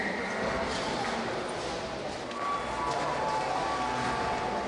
budapest, Nyugati pályaudvar, west station
station atmo with announcements and train noises
international city scapes and social ambiences
Magyarország, European Union